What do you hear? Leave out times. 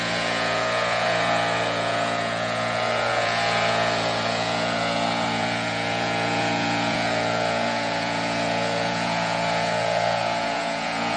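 Gas-powered backpack leaf blower running steadily, its engine drone under a strong rush of air from the nozzle as it blows dry leaves and dust across the pavement.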